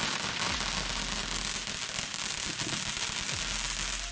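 Ground fountain firework burning, a steady hiss of sparks with dense, rapid crackling throughout.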